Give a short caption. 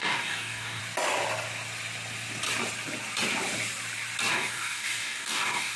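Raw chicken pieces sizzling steadily as they are stir-fried in a stainless-steel wok.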